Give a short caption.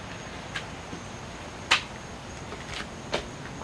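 Sneakers landing on a thin exercise mat over concrete during repeated lateral jumping burpees.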